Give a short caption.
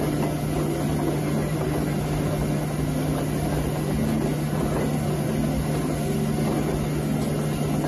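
Steady low hum with an even faint hiss from a running kitchen appliance, unchanging throughout.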